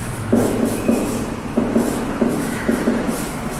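Dry-erase marker writing on a whiteboard: a run of short, faint strokes as a word is written out.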